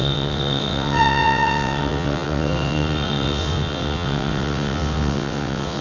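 A steady low hum runs under short, high-pitched squeaks. The strongest squeak comes a little over half a second in. Around two and a half to three and a half seconds in, a marker squeaks on a whiteboard as a letter is written.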